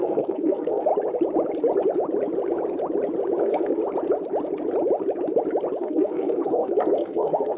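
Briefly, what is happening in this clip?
Steady aquarium bubbling: a dense stream of small air bubbles rising and burbling through water, unchanging throughout.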